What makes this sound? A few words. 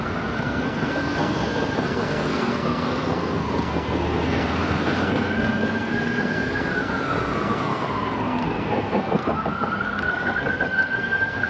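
ambulance siren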